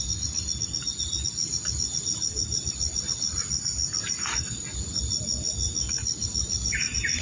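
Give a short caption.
A chorus of insects chirring steadily in a continuous high-pitched pulsing trill, faint.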